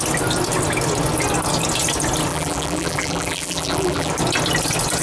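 Kitchen tap running over a dressed pheasant as it is rinsed by hand, water splashing off the bird into a pot of water in a stainless steel sink, with irregular small splashes over a steady stream.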